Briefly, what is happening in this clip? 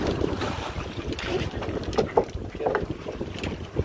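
Wind buffeting the phone's microphone over the sea's wash beside a small fishing boat.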